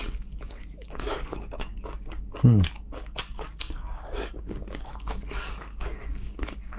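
Close-miked eating sounds: biting and chewing sauce-coated meat off the bone, with wet smacking and many small crisp clicks. A short "mm" comes about two and a half seconds in.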